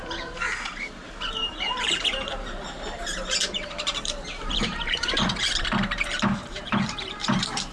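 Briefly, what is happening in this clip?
A flock of budgerigars chattering: a busy run of short chirps, squawks and warbling.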